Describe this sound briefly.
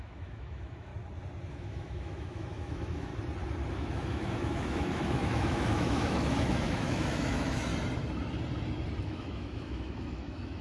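Class 37 diesel-electric locomotive 37422 running as a light engine.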